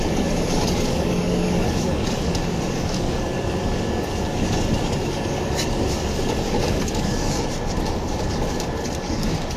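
Interior ride noise of a Scania OmniLink city bus under way: a steady rumble of engine and road, with a few sharp rattles or knocks from the body and fittings.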